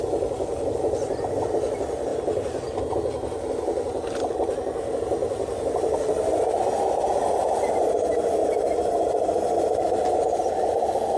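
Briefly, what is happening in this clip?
Radio-controlled model truck's motor and drivetrain running steadily as it crawls over rough ground.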